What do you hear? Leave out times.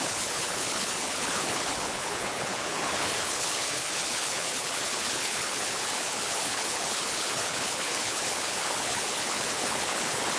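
Steady rush of a creek's flowing water.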